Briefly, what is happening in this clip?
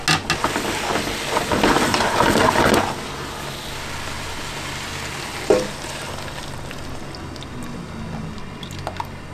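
Kitchen food preparation.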